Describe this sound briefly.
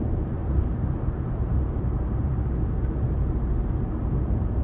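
Steady road and tyre noise inside a Honda Accord's cabin at highway speed, a low even rumble.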